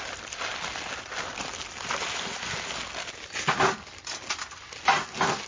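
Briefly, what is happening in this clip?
Plastic instant-noodle packets crinkling and tearing as they are ripped open and the seasoning sachets pulled out, with several sharp clacks as dry noodle blocks are set onto a steel tray.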